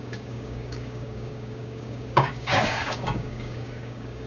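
A spoon knocks against a metal pot about halfway through, then scrapes and scoops bread stuffing for about a second, over a steady low hum.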